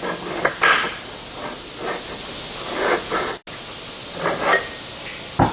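Light handling sounds of a white sheet-metal TV wall-mount bracket: scattered rubs and small knocks, a sharp knock about half a second in, and another sharp knock near the end as the bracket is set down on the table.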